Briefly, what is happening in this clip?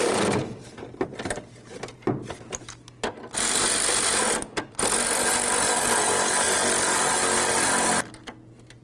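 Cordless ratchet running bolts down into the battery tray in three runs.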